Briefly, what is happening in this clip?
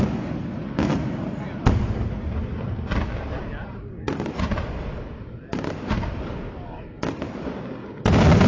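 Daytime fireworks display.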